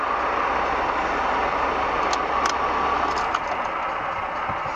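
Steady road and engine noise inside a moving car, picked up by a dashcam microphone, with a sharp click at the start and a few faint ticks.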